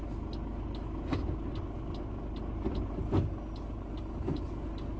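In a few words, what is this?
truck engine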